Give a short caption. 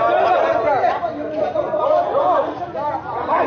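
Several men talking at once, overlapping voices in a street conversation.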